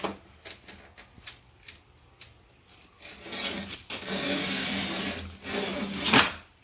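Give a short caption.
Screen spline being rolled and pressed into the channel of an aluminium screen door frame with a hand spline tool: scattered clicks and knocks of the tool against the metal frame.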